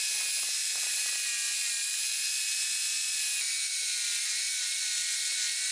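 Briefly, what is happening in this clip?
Homemade scroll saw running and cutting wood, a steady mechanical sound with a high-pitched whine.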